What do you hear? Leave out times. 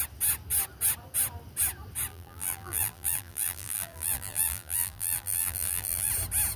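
Greater coucal nestling begging.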